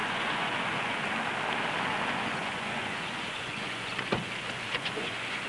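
Steady outdoor hiss that swells slightly and eases off, with one sharp knock about four and a half seconds in.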